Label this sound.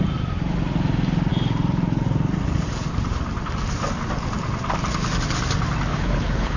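engine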